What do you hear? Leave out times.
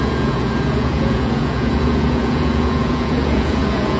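Class 170 Turbostar diesel multiple unit pulling away from the platform, its underfloor diesel engines running under power with a steady low hum that grows louder as it gathers speed.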